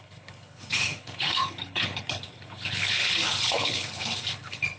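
Steel plates and bowls clinking and scraping as rice is mixed and eaten by hand: scattered sharp clicks, then a longer scraping stretch about three seconds in.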